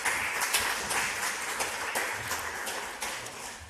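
Audience applauding, a dense patter of many hands clapping that dies away near the end.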